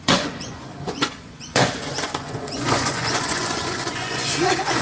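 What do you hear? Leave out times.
Skateboard on concrete steps: sharp clacks and knocks of the board and wheels hitting the steps.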